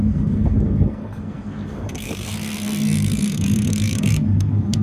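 Fishing reel being cranked in spells against a hooked halibut, its gears whirring low, stopping for a second or two and starting again, with a few sharp clicks near the end and wind on the microphone.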